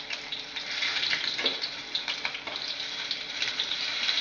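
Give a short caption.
Stuffed chapati pieces deep-frying in hot oil in a steel kadai, a steady sizzle that swells and eases repeatedly as a wire skimmer spoon moves them about, with a couple of light taps.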